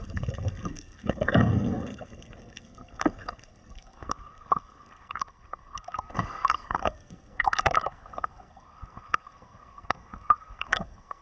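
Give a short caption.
Water heard through an underwater camera: irregular muffled gurgling and sloshing surges as a diver moves and hauls on a spear line.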